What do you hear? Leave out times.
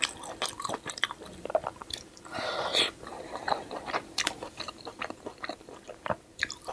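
Close-miked chewing and biting of steamed vegetable momos: a steady run of short mouth clicks and smacks, with a few louder bites now and then.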